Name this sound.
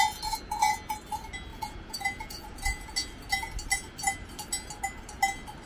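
cowbell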